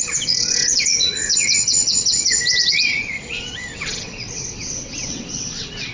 Dartington, Devon, UK - soundcamp2015dartington wren